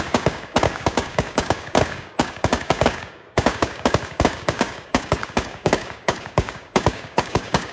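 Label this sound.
gunfire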